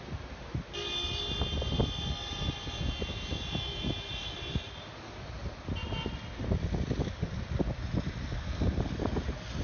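Strong gusty wind buffeting the microphone. A steady pitched tone sounds over it from about a second in for about four seconds, and again briefly about six seconds in.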